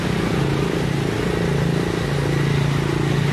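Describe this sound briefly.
Steady low hum of a motor running, with no change in pitch or level.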